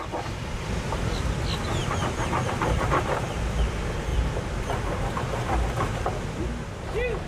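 Wind rumbling on the microphone over outdoor beach ambience, with indistinct voices through it; it starts abruptly just after the opening.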